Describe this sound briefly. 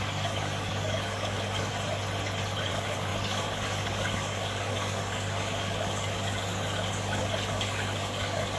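Steady hum of an aquarium pump with a soft running-water hiss, unchanging throughout.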